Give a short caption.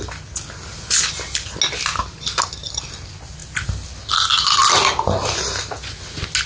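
Close-up chewing and crunching of sour plums: irregular bites and chews.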